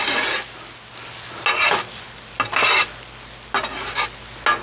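Two metal spatulas scraping and pushing across the steel top of a Blackstone gas griddle in short strokes, about six in all, over the faint sizzle of eggs frying in bacon grease.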